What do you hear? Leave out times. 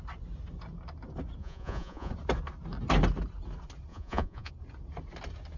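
Hard plastic interior trim of a car's rear quarter being pried and worked loose by hand: scattered clicks, knocks and rattles, with a few sharper knocks.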